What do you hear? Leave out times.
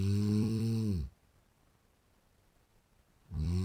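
A person snoring.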